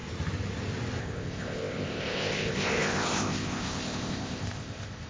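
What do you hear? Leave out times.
A motor vehicle driving past.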